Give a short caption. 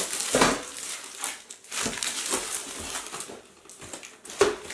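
Clear plastic bags crinkling and rustling as stainless steel pots are pulled out of their wrapping, with scattered sharp knocks and clunks of handling throughout.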